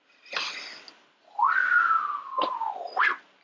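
A man's high-pitched, drawn-out whimper that jumps up and then falls slowly in pitch, after a short breathy puff. Two sharp mouth clicks come near the end, the second the loudest sound.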